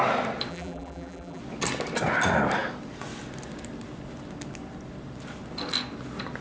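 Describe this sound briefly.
Small plastic Lego bricks handled and pressed together: scattered light clicks.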